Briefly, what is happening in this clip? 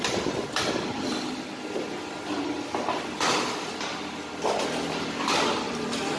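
Thin stainless steel sheet clanking as it is handled and positioned in a press brake: a string of sharp metallic knocks, each with a short ring.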